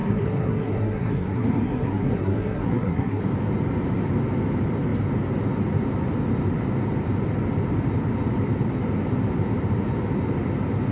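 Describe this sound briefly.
Jet airliner's turbofan engines and airflow heard from inside the cabin: a steady, deep, even noise with faint steady whine tones above it.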